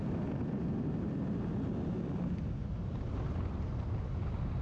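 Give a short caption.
Kawasaki Ninja 250 parallel-twin engine running at highway speed under heavy wind noise on the microphone.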